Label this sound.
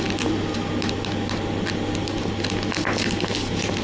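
paper bag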